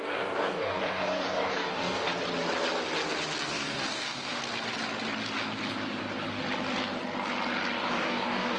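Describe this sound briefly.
Two Supermarine Spitfire Mk.IX fighters flying over together, their Rolls-Royce Merlin V12 piston engines running.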